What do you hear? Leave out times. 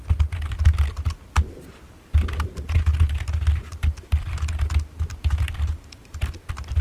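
Typing on a computer keyboard.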